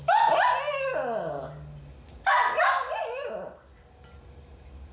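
A dog giving two drawn-out, whining bark-howls at its food bowl while eating, each sliding in pitch and falling away at the end; the second stops about two-thirds of the way in.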